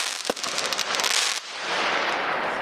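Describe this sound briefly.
Fireworks bursting in a dense run of crackling.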